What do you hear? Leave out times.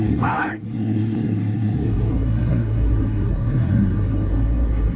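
Jeep engine running under load, pulling a stuck pickup out of soft beach sand on a kinetic rope. The engine note rises and falls as the throttle changes, with two brief dips in level.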